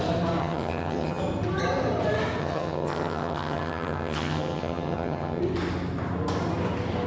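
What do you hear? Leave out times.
Table tennis rally.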